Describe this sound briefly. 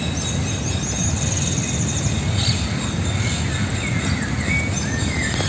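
Outdoor ambience of many small birds chirping and calling in short, quick notes throughout, over a steady low rumble.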